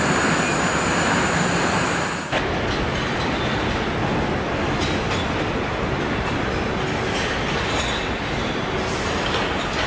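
Steady rumble and hiss of truck assembly-line machinery and conveyors, with faint scattered clanks. The sound changes abruptly about two and a half seconds in.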